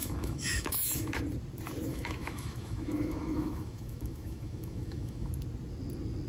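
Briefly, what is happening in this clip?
Inflatable air wedge being handled and squeezed in a bowl of water to find a pinhole leak.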